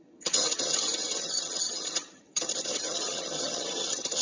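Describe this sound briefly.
MIG welder arc crackling as a steel sill panel is welded onto a car body. It comes in four runs with short pauses between them, the last one brief.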